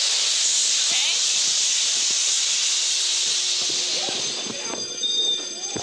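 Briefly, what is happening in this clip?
Halon fire-suppression system discharging.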